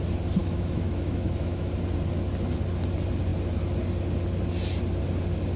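Diesel engine of a Wright Gemini 2 double-decker bus (Volvo B9TL) running steadily, heard from inside the lower deck. About four and a half seconds in there is a short hiss of compressed air.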